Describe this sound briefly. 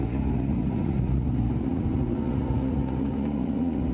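Race car engine heard from inside the cockpit, its pitch climbing under acceleration and dropping several times as the driver lifts, brakes and shifts through the corners.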